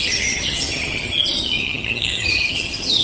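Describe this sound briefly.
Forest ambience: a dense, continuous chorus of small birds chirping and twittering, over a low steady rumble.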